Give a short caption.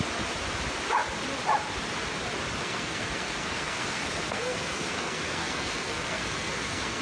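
Steady rushing of river rapids and a waterfall: an even hiss of white water.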